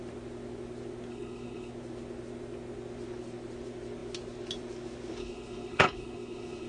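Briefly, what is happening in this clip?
Newcomb tube record player humming steadily while pliers and fingers work on its tone arm and needle.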